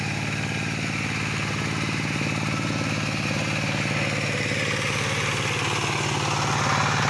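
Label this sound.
hand tractor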